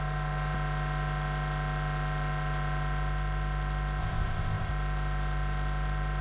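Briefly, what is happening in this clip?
Steady electrical hiss with a constant hum made of several fixed tones, the noise floor of the recording chain.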